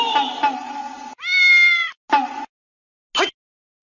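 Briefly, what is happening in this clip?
A white cat meowing.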